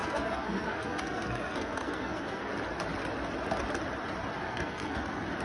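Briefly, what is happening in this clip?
Model train cars rolling steadily along the layout track, a continuous rumble with faint scattered clicks from the wheels on the rails.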